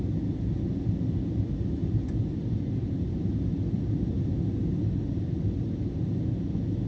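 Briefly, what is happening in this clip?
Steady low rumble of cabin noise inside an Airbus A320 airliner descending through cloud: the engines and the rush of air along the fuselage.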